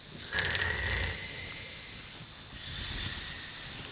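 A man snoring in his sleep: one snore about half a second in, then a fainter one around three seconds.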